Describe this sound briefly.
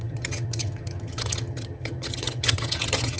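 Packaging rustling and crinkling in irregular small clicks as a hard-to-open packet is worked at by hand, over a steady low electrical hum.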